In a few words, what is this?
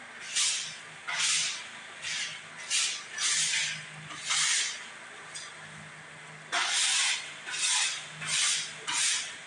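hiss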